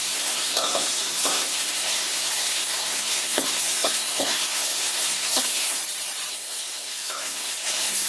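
Chicken thigh pieces sizzling steadily as they fry in oil in a wok. A metal spatula scrapes and knocks against the wok every second or so as the pieces are turned to brown evenly.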